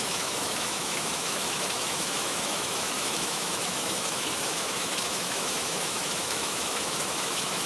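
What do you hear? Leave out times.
Steady rain falling, an even hiss of many drops that holds at one level throughout.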